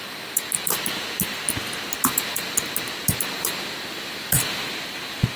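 Computer keyboard typing: a quick, irregular run of key clicks for about three seconds, then a single louder keystroke about four seconds in and a faint click near the end.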